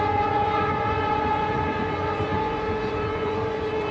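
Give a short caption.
Railway locomotive horn sounding a steady single-pitched note in two long blasts.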